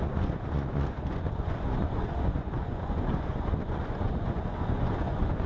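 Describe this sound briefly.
Steady, loud wind noise buffeting the camera's microphone as a road bike is ridden at speed.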